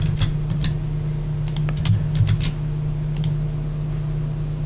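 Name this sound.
computer mouse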